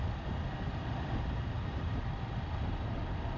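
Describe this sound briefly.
Honda 400X parallel-twin engine running steadily under way, with a low rumble under steady wind and road noise.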